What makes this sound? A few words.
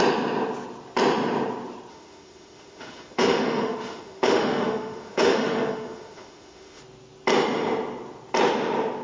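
hammer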